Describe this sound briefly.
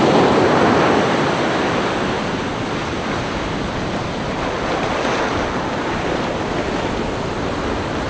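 Ocean surf breaking and washing up a sandy beach.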